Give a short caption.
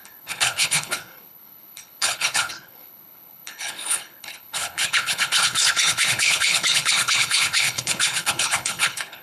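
Hand hacksaw cutting into the brass body of an ABUS 45/50 padlock held in the hand, deepening the side cut to expose the hardened steel shackle.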